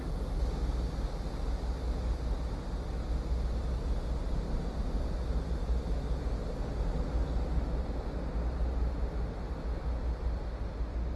壯圍鄉過嶺村, Yilan County - Sound wave
Sound wave, Windbreaks, Birdsong sound, Small village
Sony PCM D50+ Soundman OKM II